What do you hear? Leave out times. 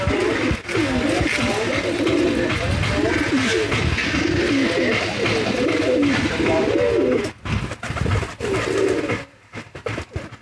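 A flock of domestic pigeons cooing, many low calls overlapping almost without a break.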